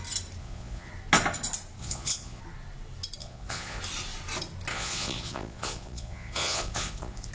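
Steel spoon stirring rice and water in an open pressure cooker, with irregular clinks and scrapes against the pot's metal sides over a steady low hum.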